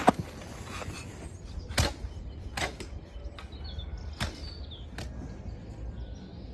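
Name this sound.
hoe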